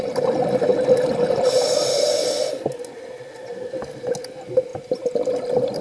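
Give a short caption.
Scuba diver breathing through a regulator underwater: a hiss with each inhalation and a long bubbling rumble with each exhalation, about four breaths in a row.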